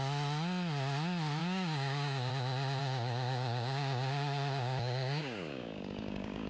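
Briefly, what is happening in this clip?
Stihl chainsaw making a felling cut in a large poplar trunk.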